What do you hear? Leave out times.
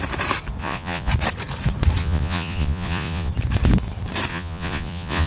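Irregular rustling, scraping and light knocks of hands-on work in a raised garden bed, such as sprinkling fertilizer and spreading straw, over a low rumble.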